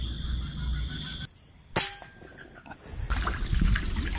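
A single sharp crack of a PCP air rifle shot about two seconds in, with a brief ringing tail. Insects chirring before and after it.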